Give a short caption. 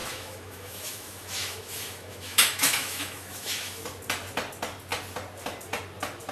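Kitchen clatter: irregular clinks and knocks of metal utensils.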